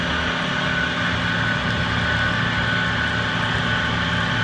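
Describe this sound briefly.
Vertical milling machine cutting aluminium: a steady whine of several held tones over the noise of the cutter in the cut.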